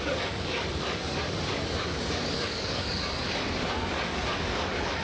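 Steam locomotive LNER Peppercorn A1 60163 Tornado working a train, heard from a carriage window: rhythmic exhaust chuffs about three a second over the rumble of the coaches on the rails, the chuffs fading near the end. A brief high steady squeal sounds a little past the middle.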